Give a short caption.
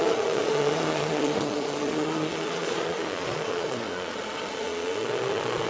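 Hoover upright vacuum cleaner running on a rug with a steady whine, pushed back and forth.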